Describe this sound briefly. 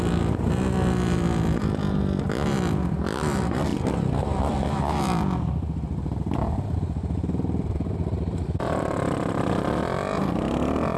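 Sport quad's single-cylinder four-stroke engine running hard at speed, its revs rising and falling repeatedly through gear changes.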